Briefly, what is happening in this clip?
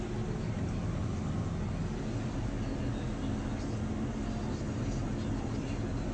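John Deere tractor engine running under steady load, a constant drone heard from inside the cab as the tractor drives across the field.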